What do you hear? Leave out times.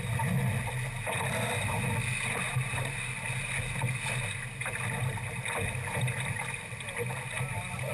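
Water rushing and splashing along the hull of a Mercury-class sailboat under way, with a few sharper slaps of waves against the hull.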